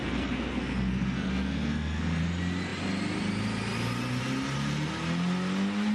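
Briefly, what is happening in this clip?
Turbocharged Honda S2000 four-cylinder engine making a pull on a chassis dyno, with a high-flow catalytic converter in the exhaust.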